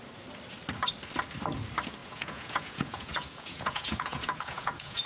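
Table tennis rally: the ball clicks off the table and the players' bats in quick alternation. The knocks come about three to four a second, starting about half a second in.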